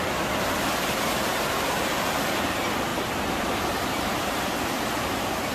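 Steady rush of falling, splashing water, an even hiss without breaks.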